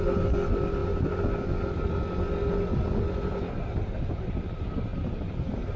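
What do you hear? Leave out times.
Motor scooter's engine running steadily at road speed, with wind noise on the microphone.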